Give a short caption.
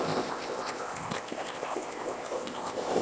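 Swift, muddy river current running steadily over and around snags, a faint rushing and gurgling of water.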